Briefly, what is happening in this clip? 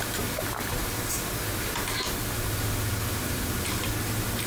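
A handful of faint, scattered clicks from a computer mouse and keyboard as the editing software is worked, over a low steady hum.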